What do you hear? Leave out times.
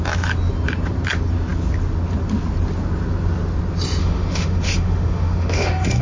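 Wood fire burning under a lidded aluminium pot, with a crackling, hissing noise over a steady low rumble.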